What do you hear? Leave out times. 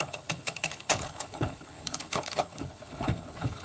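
Irregular clicks and clacks of plastic Lego bricks as hands grip and shift sections of a brick-built model.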